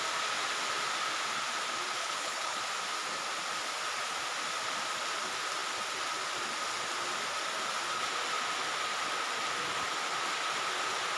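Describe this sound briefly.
Heavy tropical rain pouring down steadily, a dense even hiss of water with no let-up, and a thin steady tone running underneath it.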